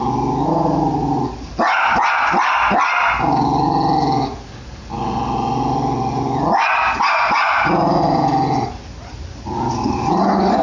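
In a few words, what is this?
dog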